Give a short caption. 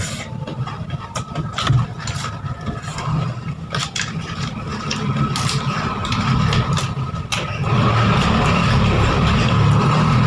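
Eating by hand: fingers scraping and gathering rice on a paper food wrapping.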